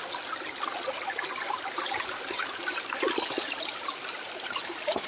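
Shallow stream water trickling over rocks around a freshly cut green bamboo tube dipped into it. A few light knocks come about three seconds in, and a sharp click comes near the end.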